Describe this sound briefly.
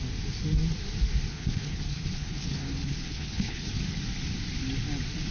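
Steady splashing of a small fountain in an indoor pond, over a low indoor rumble with occasional bumps and faint voices in the background.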